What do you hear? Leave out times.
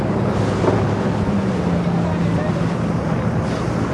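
Motorboat engine running steadily over wind on the microphone and water noise.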